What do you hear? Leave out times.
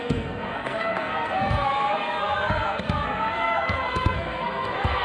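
A volleyball bounced on a wooden gym floor before a serve and struck during a rally, with repeated short thumps, under many overlapping voices of players and spectators calling out and echoing in the hall.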